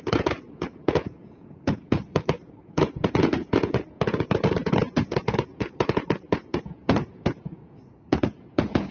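Aerial fireworks shells bursting in rapid volleys of sharp bangs, thinning to a few separate bangs near the end.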